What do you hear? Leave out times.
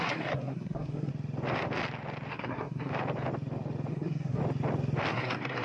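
Motorcycle engine running steadily under way, with wind and road rattle over it.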